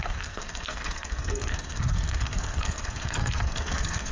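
Bicycle rolling fast over a stony dirt track: a low rumble of wind on the microphone and tyres on the ground, swelling twice, with scattered clicks and rattles from the bike jolting over stones.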